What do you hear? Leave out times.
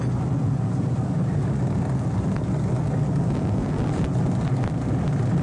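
Film soundtrack heard through room speakers: a steady, loud low rumble.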